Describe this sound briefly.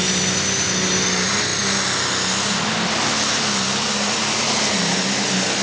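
Turbocharged diesel engine of a John Deere 6030 Limited Pro Stock pulling tractor running at full power while dragging the weight sled.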